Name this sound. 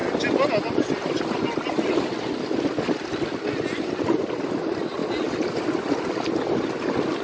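wind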